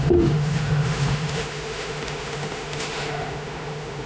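A single sharp knock, a plastic paint bottle bumped against the table or the other bottles as it is picked up, then faint handling sounds.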